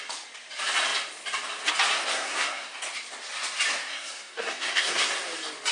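Metal pan of candy syrup floating in a tub of cooling water, with a metal utensil scraping and knocking in the pan and water sloshing against the tub, in irregular surges.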